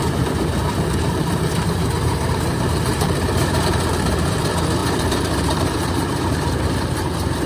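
Kubota DC-105X rice combine harvester running steadily under load as it cuts and threshes rice, its diesel engine and threshing machinery giving an even, unbroken sound.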